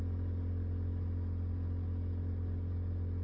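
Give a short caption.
Engine of a cab-enclosed ATV running steadily at cruising speed, a constant low drone heard from inside the cab.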